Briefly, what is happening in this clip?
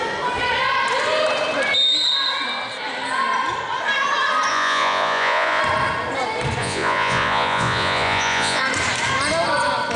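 A basketball bouncing on a hardwood gym floor, under constant overlapping voices of players and spectators, echoing in a large gymnasium.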